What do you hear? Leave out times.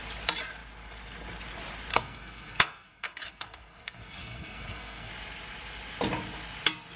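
Native chicken pieces and papaya chunks sizzling as they are sautéed in an aluminium wok. A metal spoon stirs and scrapes them.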